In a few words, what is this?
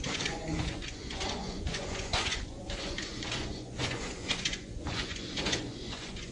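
footsteps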